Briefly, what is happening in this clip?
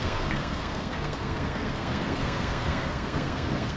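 Wind blowing on the microphone over the steady wash of small waves on a sandy beach.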